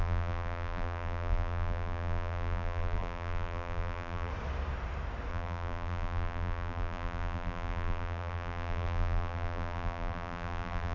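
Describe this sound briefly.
Steady outdoor city street background: a continuous low rumble with a wash of traffic and street noise, no single event standing out.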